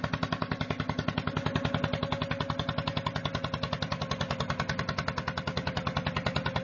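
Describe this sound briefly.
Engine of a boat-mounted earth-bank drilling machine running steadily, with a fast even beat and a steady whine on top.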